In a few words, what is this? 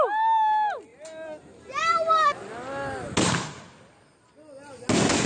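fireworks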